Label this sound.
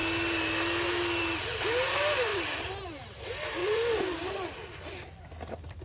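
RC toy motor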